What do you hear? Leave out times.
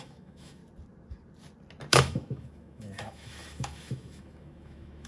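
Hands fitting the battery into an airsoft rifle's buttstock and closing it up: scattered small clicks and knocks of plastic and metal parts.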